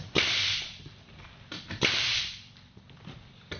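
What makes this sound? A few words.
nail gun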